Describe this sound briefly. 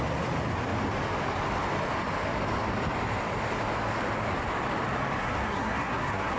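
Road traffic with steady tyre and engine noise.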